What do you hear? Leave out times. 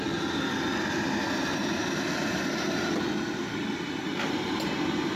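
Steady rumble of vehicle engines and traffic.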